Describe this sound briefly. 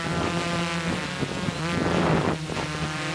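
Multirotor copter's electric motors and propellers humming, heard from the camera on board, with the pitch wavering as the copter is panned and tilted fast. Wind rushes over the microphone throughout.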